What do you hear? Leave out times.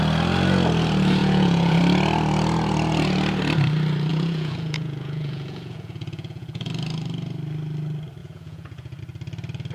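ATV engine revving hard as it ploughs through deep muddy water, the engine note rising and falling with the throttle over the churning splash of the tires.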